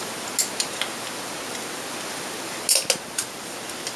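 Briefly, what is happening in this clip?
Small metal clicks and snips of hand dental instruments, a locking clamp and pliers, twisting and trimming orthodontic ligature wire at the teeth while the jaws are wired shut. The clicks are scattered.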